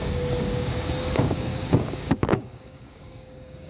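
Steady repair-shop background noise with a thin constant hum. A few sharp knocks come in the second half as the phone is handled and swung around, and then the background drops suddenly to much quieter for the last second and a half.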